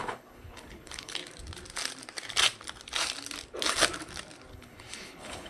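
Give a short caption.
A trading-card pack's shiny foil wrapper being torn open and crinkled by hand.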